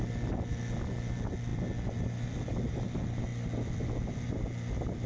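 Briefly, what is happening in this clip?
A motorboat's engine running at a steady cruising speed: an unchanging low drone with a rough rushing noise around it.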